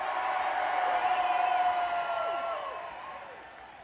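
Large concert crowd cheering and whooping, with one long held yell over the noise; the cheer fades away towards the end.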